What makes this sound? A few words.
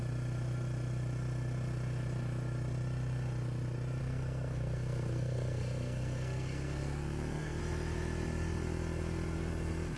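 ATV engine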